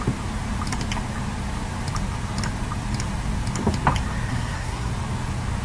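Computer mouse clicking: scattered light, sharp clicks a few times a second over a steady low hum.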